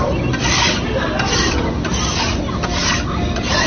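Metal spatula scraping across a restaurant's flat iron griddle plate in repeated rasping strokes, pushing cooked-on residue along the surface.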